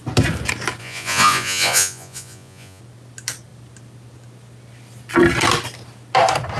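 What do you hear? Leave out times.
Hands handling cardstock, a thin metal cutting die and plastic sheets on a craft cutting mat.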